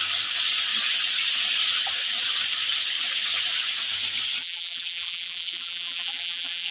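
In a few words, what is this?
boiling pot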